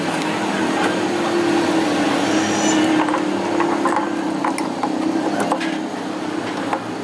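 A steady motor hum, with scattered light metallic clicks and taps as a motorcycle cylinder barrel is handled and slid down over its studs.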